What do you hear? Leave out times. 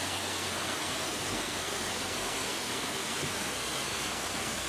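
Waterfall: water pouring over rock ledges in a steady, even rush.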